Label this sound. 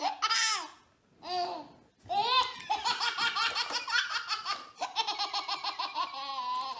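baby laughter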